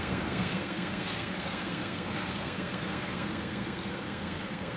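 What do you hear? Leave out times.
Heavy rain pouring on a city street in a severe storm, a steady hiss.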